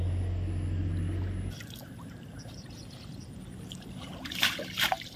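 A steady low hum that cuts off abruptly about one and a half seconds in, then a few short splashes of water as a cast net is hauled in.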